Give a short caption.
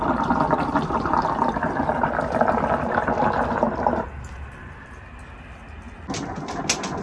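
Water bubbling in the glass base of a Kaya Elox Stallion hookah as smoke is drawn through it.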